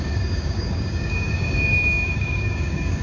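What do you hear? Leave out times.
Train rolling by with a steady low rumble of wheels on rail. Its wheel flanges squeal in thin, high, ringing tones that swell and fade several times, the grinding of wheels through a tight curve.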